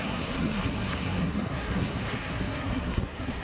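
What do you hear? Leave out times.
International DT466E 7.6-litre straight-six diesel running steadily at idle, with wind buffeting the microphone.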